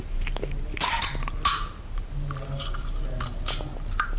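Close-miked eating and tableware sounds: a run of sharp clicks, crunches and clatters, with louder snaps about a second in and twice more later.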